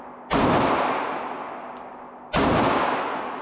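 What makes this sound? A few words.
pistol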